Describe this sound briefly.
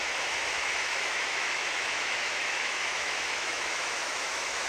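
Muddy rainwater runoff rushing down a small rocky arroyo.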